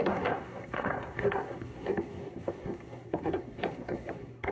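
Foosball table in play: the ball and the rod-mounted players knock and clack irregularly as the rods are spun and slid, with a quick cluster of knocks about a second in.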